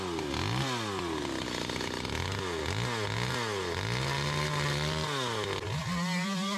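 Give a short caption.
Two-stroke chainsaw cutting the wedge (face notch) into the base of a small tree.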